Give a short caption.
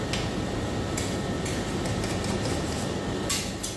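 Steady hum of a rolled-ice-cream cold-plate machine's refrigeration.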